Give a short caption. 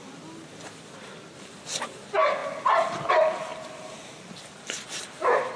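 A dog barking.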